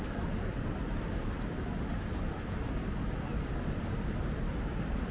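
Steady low rumble of outdoor city ambience, with no single event standing out.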